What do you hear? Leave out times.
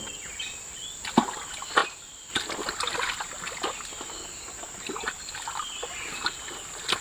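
Muddy ditch water sloshing and splashing in scattered bursts, with a few sharp knocks, over a steady high insect drone and small chirps.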